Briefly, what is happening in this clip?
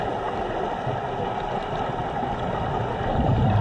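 Muffled underwater noise picked up through a dive camera's housing on a scuba dive: a steady rushing hiss.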